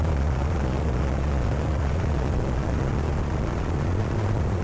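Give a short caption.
Motorcycle engine running steadily while riding at road speed, a low drone whose note shifts a few times. Wind hiss over the microphone.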